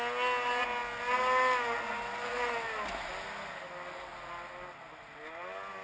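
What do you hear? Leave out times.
Two-stroke mountain snowmobile engine revving hard as the sled is ridden through deep powder.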